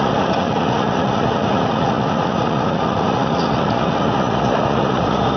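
EMD GP-series ("geep") diesel locomotives idling together in a steady, even low diesel drone.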